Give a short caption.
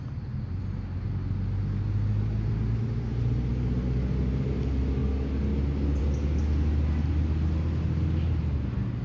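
A motor vehicle's engine running nearby.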